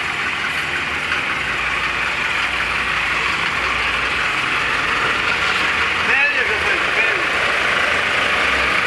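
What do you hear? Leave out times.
A car engine running near a kerb, with background voices.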